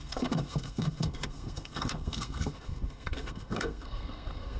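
Hands working at the plastic rear cover of a Sprinter van's headlight: scattered clicks, taps and scrapes, with two sharper clicks about two seconds in and near four seconds in, over a steady low rumble.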